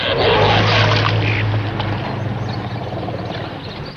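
Water splashing and trickling at a waterhole as animals drink, with a low steady hum under it; the sound fades gradually and is faint by the end.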